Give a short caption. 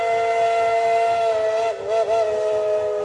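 Steam locomotive's chime whistle blowing a long, loud chord of several tones.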